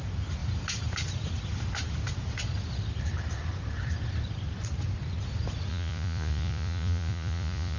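Open-air ambience: a steady low rumble with a handful of sharp clicks, most of them in the first three seconds and one more about five seconds in.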